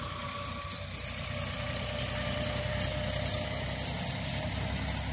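An engine running steadily at low speed, with the scattered light clicks of a goat herd's hooves on dry dirt.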